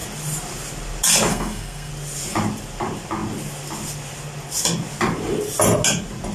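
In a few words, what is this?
spoon and pot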